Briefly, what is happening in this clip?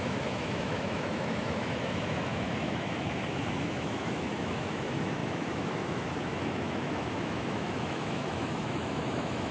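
Floodwater of a monsoon-swollen waterfall rushing over rock ledges: a steady, even rush of water.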